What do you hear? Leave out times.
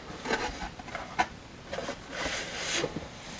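A cardboard box being opened and handled, with an LED light bar in foam packing lifted out onto a table. The sound is irregular scrapes, rubs and soft knocks of cardboard and foam.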